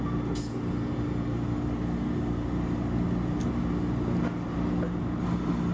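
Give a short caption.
SEPTA Kawasaki trolleys (light-rail streetcars) moving on street track.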